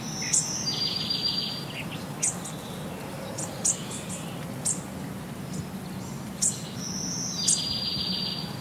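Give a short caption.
Birdsong ambience.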